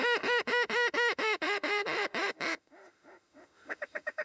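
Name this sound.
duck call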